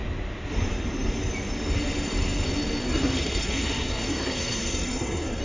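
Train wheels squealing on the rails as a train moves through the station: several high, thin tones come in about half a second in and die away near the end, over a steady low rumble.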